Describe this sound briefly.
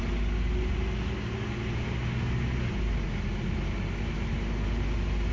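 Scania N230UD double-decker bus heard from inside the passenger saloon while it drives.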